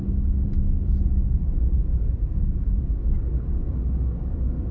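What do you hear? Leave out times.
Car driving, heard from inside: a steady low rumble of engine and road noise.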